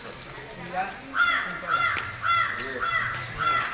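A crow cawing in a quick run of about seven caws, roughly two a second, beginning about one and a half seconds in, over faint voices of a crowd.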